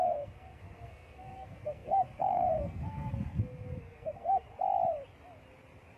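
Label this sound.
dove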